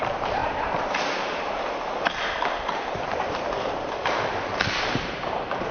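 Inline skate wheels rolling and scraping on plastic sport-court tiles, with a few sharp clacks of sticks and puck.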